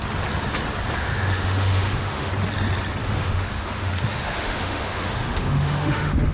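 Seawater washing over the sandstone shoreline rocks as a steady wash, with a low steady hum underneath. A few short bumps come near the end.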